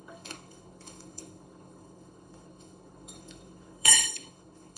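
A fork clinking against a large metal serving tray: a few light taps, then one loud ringing clink about four seconds in.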